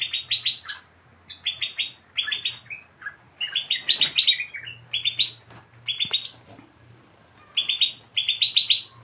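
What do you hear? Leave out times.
Small songbirds in an aviary chirping.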